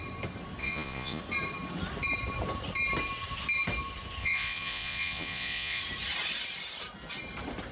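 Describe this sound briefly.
A Metro-North commuter train pulling into a station, cab car first.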